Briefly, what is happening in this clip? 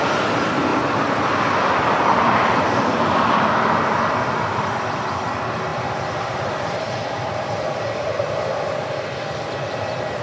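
Passenger jet engines running.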